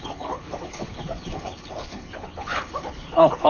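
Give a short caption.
Desi hens clucking.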